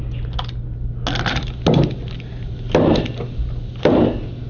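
A fork seal driver striking the bottom of a Harley-Davidson 39 mm fork leg, seating the dust shield: a series of sharp metallic knocks about a second apart.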